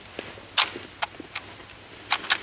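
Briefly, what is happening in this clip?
Metallic clicks and clacks of a Mosin-Nagant bolt-action rifle being loaded, cartridges pressed down from a stripper clip into the magazine and the bolt worked.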